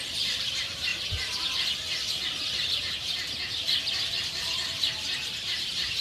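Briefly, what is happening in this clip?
Farmyard ambience: a continuous high-pitched chorus of chirping, with hens clucking now and then.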